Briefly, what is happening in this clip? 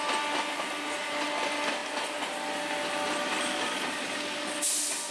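Indian Railways electric multiple unit (EMU) local train running past close by: steady wheel and running noise on the rails under a steady multi-toned electric hum.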